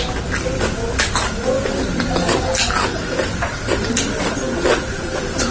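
Close-up eating sounds: chewing and wet mouth smacks as rice and curry are eaten by hand, with about half a dozen sharp clicks scattered through.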